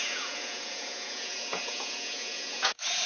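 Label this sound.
miter saw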